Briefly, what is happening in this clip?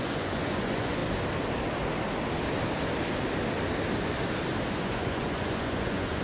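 Rapids of a swollen, flood-high muddy river rushing past, a loud, steady wash of water.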